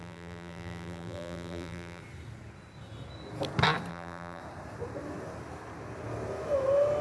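A steady low background rumble, with a sharp knock about halfway through as the phone is handled, and a short pitched sound near the end.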